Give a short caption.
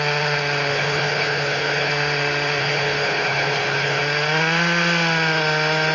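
Echo CS-590 TimberWolf two-stroke chainsaw with a 24-inch bar and a new chain cutting through a 35-inch poplar log. The engine holds high revs under load.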